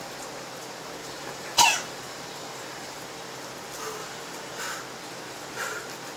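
A man coughs once, short and sharp, about two seconds in, then makes a few fainter throat noises, gagging as he tries to keep down raw egg he has just swallowed.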